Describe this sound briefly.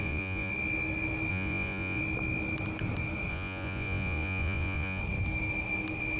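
PowerWind wind turbine running, heard from the foot of its tower: a steady high-pitched whine over a low hum.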